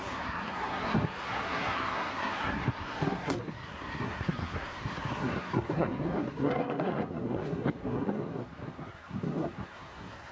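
Wind buffeting the handheld camera's microphone, with handling noise and irregular thumps as the camera is carried out of the truck, and one sharp knock about three and a half seconds in.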